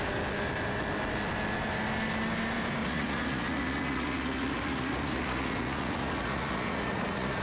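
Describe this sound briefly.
USAC midget race car's engine running hard under racing speed, heard onboard from the open cockpit.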